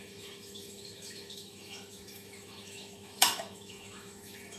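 Water trickling and dripping over a steady low hum, with one sharp click about three seconds in.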